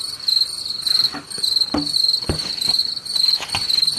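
Crickets chirping in a steady, pulsing rhythm, with a few soft knocks, the sharpest about two seconds in.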